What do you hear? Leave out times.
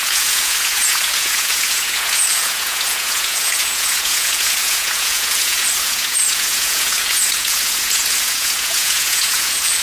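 Gentle rain falling on leaves: a steady, even patter with individual drops ticking through it.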